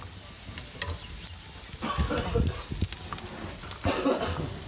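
Food sizzling as it cooks, with scattered light clicks.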